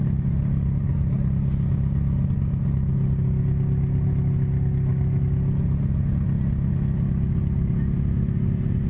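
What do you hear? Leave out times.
Demolition derby car's engine running at a steady, unchanging speed, heard from inside the car.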